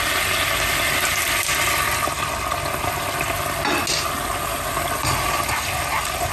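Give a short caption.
Butter, black pepper and meat sauce sizzling and bubbling in a non-stick kazan.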